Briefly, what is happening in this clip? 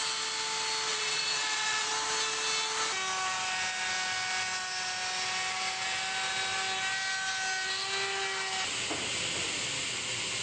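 Handheld electric router motor running with a steady high whine.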